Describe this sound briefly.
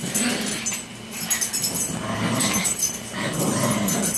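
Two small dogs growling in play as they tug on a toy between them: a series of short growls.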